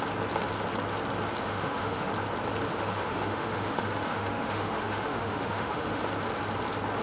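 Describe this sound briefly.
Creamy mushroom sauce with oat cream boiling in a frying pan: a steady fine crackle and patter of bubbles bursting on the surface, over a low steady hum.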